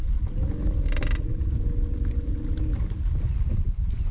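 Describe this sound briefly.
Wind rumbling on the microphone throughout.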